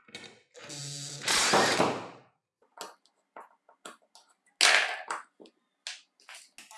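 Metal handling sounds from a drill motor's armature being worked on with a thin metal punch at its fan end: two longer scrapes, about half a second in and about four and a half seconds in, with scattered sharp clicks and taps between.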